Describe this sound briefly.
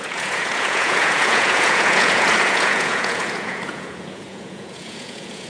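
Audience applauding.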